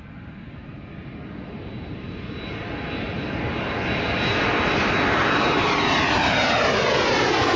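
Airliner taking off: its engine noise builds steadily louder over several seconds, with a steady high whine. Near the end, falling sweeps in the tone mark the aircraft passing at its loudest.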